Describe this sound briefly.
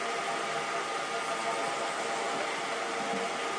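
Steady whirring background noise, an even hiss with a faint constant hum, like a small electric fan or appliance running in the room.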